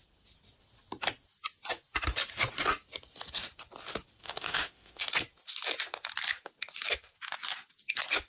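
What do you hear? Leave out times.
Irregular sticky pops, crackles and scraping from hands working glossy slime and digging colour out of a clear plastic palette with a small spatula.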